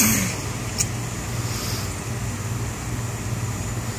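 A steady low mechanical hum with a faint even hiss, broken by a single short click about a second in.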